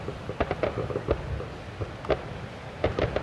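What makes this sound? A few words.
fireworks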